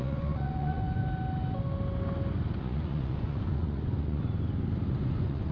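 Level-crossing warning alarm sounding an alternating two-tone chime that stops about two and a half seconds in as the crossing reopens. Underneath is the steady running of many waiting motorcycles.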